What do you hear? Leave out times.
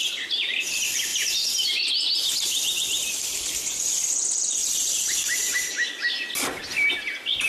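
Small birds chirping over and over throughout.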